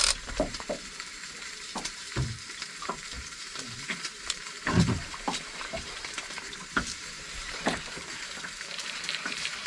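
Loud rushing noise that cuts off suddenly just under half a second in, then light crackling water noise with scattered small clicks and knocks from a small fishing boat, one knock louder about halfway through.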